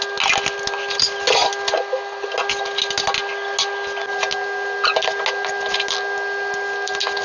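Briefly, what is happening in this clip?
Kitchen clatter of steel cookware and utensils: scattered clinks and knocks as pots, lids and a cup are handled at a gas stove.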